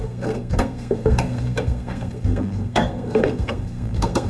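Scattered light clicks and taps of hard plastic and metal as a Briggs & Stratton primer base (the plastic air filter base) is handled and fitted against the engine's carburetor. The sharpest click comes about three seconds in.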